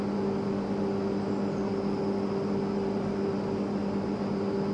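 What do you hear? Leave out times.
A steady electrical hum, unchanging throughout, with a faint high whine above it.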